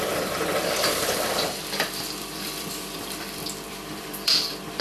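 Water poured into a hot metal wok of frying chili spice paste, cutting the sizzle short almost at once. It is followed by a spatula stirring the now watery sauce, with a few knocks against the wok, the sharpest about four and a half seconds in.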